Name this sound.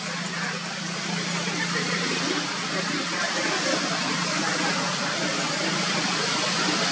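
motor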